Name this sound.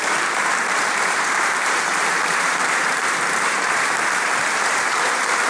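audience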